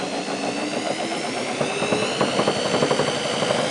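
Corded electric drill spinning a permanent magnet alternator by its pulley, the motor's whine rising in pitch as the speed builds.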